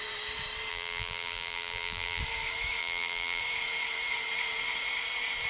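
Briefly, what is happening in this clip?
Cordless drill driving the lead screw of a portable scissor jack, lifting a Lambretta scooter under load.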